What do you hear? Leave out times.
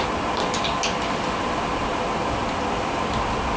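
Hands handling fly-tying material and tools at a vise.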